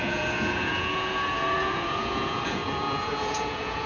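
Electric train's traction motors and inverter whining in several thin tones that glide slowly in pitch, over a steady rumble.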